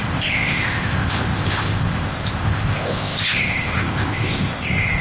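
Outdoor ambience with a bird calling three times, each call a quick downward sweep that settles on a steady high note, over a steady low rumble.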